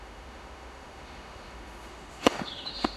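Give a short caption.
Tennis ball struck by racquets with sharp pops and bouncing on a hard court during a rally.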